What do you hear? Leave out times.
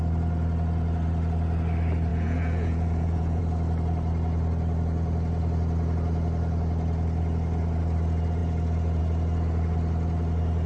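Wooden abra water taxi's inboard diesel engine running steadily under way, a loud unchanging low hum, heard from aboard the boat.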